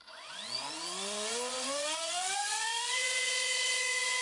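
Turnigy 2836 3200kV brushless motor spinning a 4.75x4.75 propeller, run up from standstill: a whine rising in pitch for about three seconds, then holding steady at full throttle. The prop is large enough to overload the motor.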